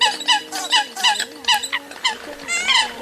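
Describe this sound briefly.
Eurasian coots calling.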